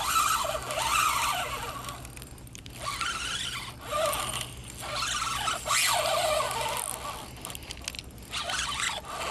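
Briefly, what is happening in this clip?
Fishing reel drag slipping in irregular runs, buzzing and squealing in bursts with short pauses, as a large fish pulls line against the bent rod.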